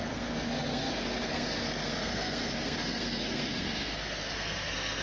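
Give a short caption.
Heavy-duty tow truck's diesel engine running steadily.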